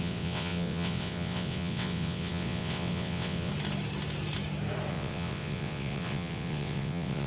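Electric arc welding on steel: the arc crackles and sputters over a steady low hum from the welding machine. The arc stops about four and a half seconds in, while the hum carries on.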